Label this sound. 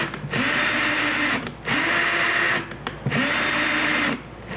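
drill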